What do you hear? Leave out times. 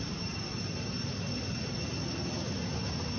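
Steady outdoor background noise: an even rumbling hiss, with two thin, steady high-pitched tones held above it.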